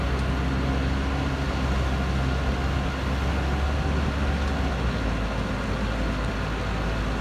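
Truck-mounted crane's diesel engine running steadily while the crane holds a cut pine tree aloft, its low drone changing about five seconds in.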